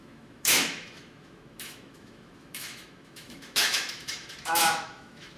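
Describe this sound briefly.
An irregular series of sharp snaps or slaps, more than a dozen, each cut short quickly.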